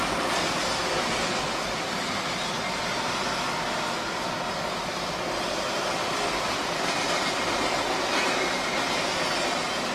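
Freight train rolling past, its steel wheels running on the rails in a steady rumble and clatter.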